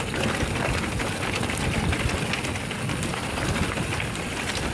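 Mountain bike riding fast down a rough stony dirt trail: tyres crunching over gravel and the bike rattling with a dense run of small clicks and knocks over a low rumble.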